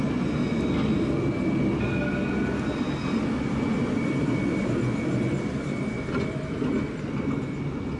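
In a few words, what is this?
tram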